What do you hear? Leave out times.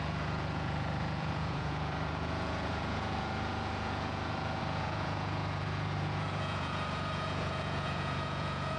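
Diesel engine of a heavy-haulage tractor unit running steadily close by as the rig creeps forward.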